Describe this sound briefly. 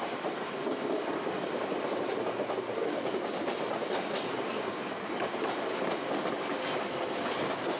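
Odakyu 1000-series electric train heard from inside the carriage as it pulls away.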